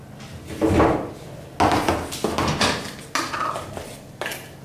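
Breakfast being made at a kitchen counter: a bowl, spoon and other kitchenware handled, giving about half a dozen separate knocks and clinks.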